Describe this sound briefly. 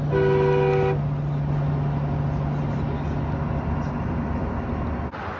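Semi-truck air horn blown in two blasts over steady highway road and engine noise heard from inside a moving vehicle. Later a short horn toot, and a truck's engine swells and fades as it passes.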